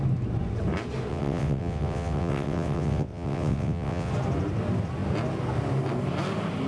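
Several modified sports-car engines idling and blipping the throttle together, with a low exhaust note underneath. Near the end one engine revs up, rising in pitch.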